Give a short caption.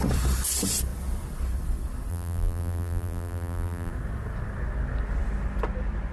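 Scania R450 truck's diesel engine running as a steady low rumble heard inside the cab.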